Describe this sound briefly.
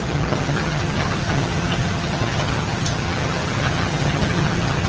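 Heavy thunderstorm.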